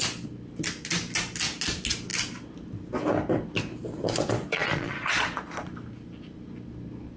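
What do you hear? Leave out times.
Hands handling a smartphone and thin plastic screen-protector film on a cutting mat.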